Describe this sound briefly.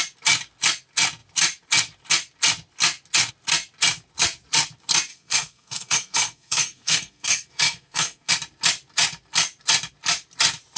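Clockwork tin clown-in-rocking-chair toy running.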